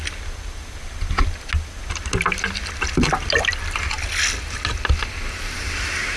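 Shallow sea water splashing and sloshing around a handheld camera near the surface, with irregular small knocks and one sharper knock about halfway through. Wind rumbles on the microphone throughout, and a brief rush of water comes near the end.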